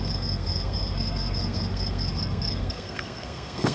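An insect, most like a cricket, chirping in an even rhythm of about six high chirps a second over a steady low hum; both stop about three seconds in, and a brief whoosh follows near the end.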